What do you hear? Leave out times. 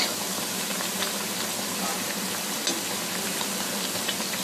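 Urad dal fritters deep-frying in a wok of hot oil, giving a faint, steady sizzle.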